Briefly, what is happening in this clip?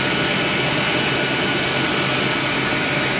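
Boeing C-17 Globemaster III's turbofan engines running at ground idle.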